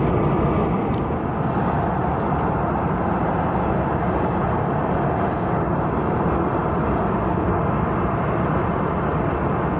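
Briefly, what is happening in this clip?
Boeing 737-700 jet engines at takeoff thrust during the takeoff roll, a steady, loud, even rush of engine noise.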